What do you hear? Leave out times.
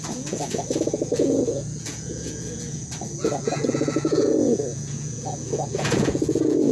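Male domestic pigeon cooing to call a hen.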